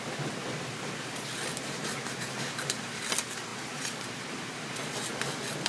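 Scissors snipping through folded silver paper, a few faint separate cuts, over a steady hiss of heavy rain outside.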